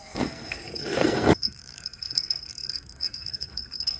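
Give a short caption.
Crickets trilling in a steady, high, even tone, with handling noise from a fishing rod and reel.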